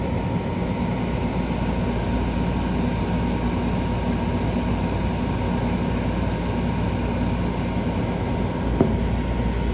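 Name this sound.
rumble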